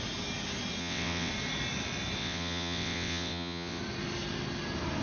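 Welding positioner's tilt drive, an electric gear motor, running steadily as the worktable flips up toward 90 degrees: an even mechanical drone with a thin high whine.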